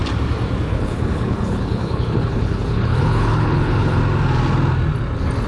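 Rusi Classic 250 motorcycle engine running steadily while riding, heard from the bike itself. The engine note grows a little louder around the middle.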